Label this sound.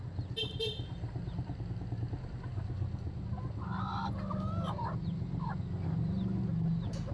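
chicken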